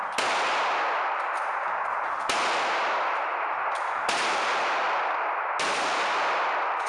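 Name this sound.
pistol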